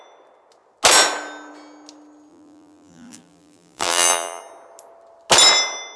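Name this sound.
pistol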